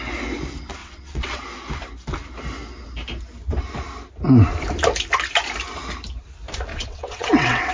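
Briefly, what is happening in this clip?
Water splashing and dripping during a wet shave, with many short sharp knocks. Two brief sounds slide downward in pitch.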